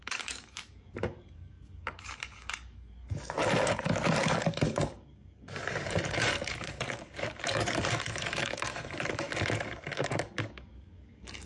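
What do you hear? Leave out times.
Broken slate pencil sticks clattering against each other and the plastic storage box as handfuls are scooped up, in repeated rattling bursts with short pauses between them.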